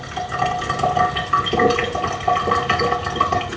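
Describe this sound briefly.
Thin, reduced stream of water from a reverse-osmosis system's kitchen faucet running into a wine glass as it fills.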